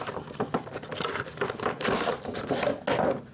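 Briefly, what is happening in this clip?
Cardboard toy box and its plastic packaging being handled and opened by hand: an irregular run of scrapes, rustles and clicks.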